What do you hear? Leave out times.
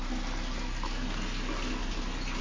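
Water running steadily, sounding like a waterfall, over a steady low hum.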